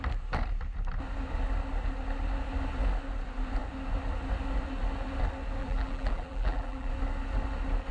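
Jet ski running at speed: a steady engine drone under loud rushing wind and water spray, with the wind buffeting the bow-mounted microphone.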